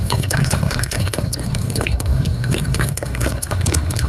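Shallow pond water splashing and dripping in many irregular small plops as it is scooped and stirred, an attempt to catch a small fish.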